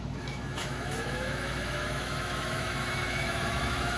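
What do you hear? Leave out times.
King Canada KC20VS bench mill running with a drill bit cutting into an aluminum plate: a steady motor hum with faint tones sliding up and down as the bit cuts, and a couple of light clicks.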